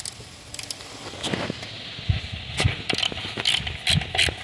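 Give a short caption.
Hand ratchet and socket loosening a 10 mm bolt on the engine.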